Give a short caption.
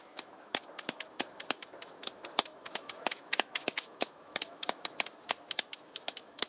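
Stiff brush beaten against damp paper laid on a stone rock face, pressing the paper into the carved characters to prepare an ink rubbing.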